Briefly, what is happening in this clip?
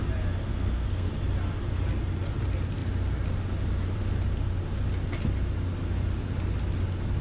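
Coach bus diesel engine idling, heard from inside the cabin: a steady low hum with a fast, even pulse. Passengers talk faintly in the background.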